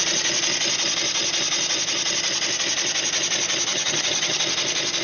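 Homemade vertical steam engine (3-inch bore, 4-inch stroke) running steadily under steam at about 50 psi, its exhaust hissing in a rapid, even beat.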